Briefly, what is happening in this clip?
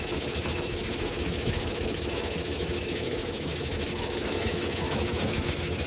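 Felt-tip marker rubbing on paper in rapid, even back-and-forth colouring strokes, over a steady hiss.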